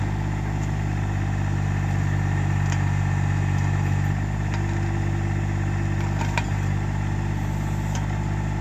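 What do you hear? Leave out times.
Massey Ferguson GC1710 compact tractor's three-cylinder diesel running steadily while its backhoe digs at a tree stump, the engine note swelling a few times as the hydraulics take load.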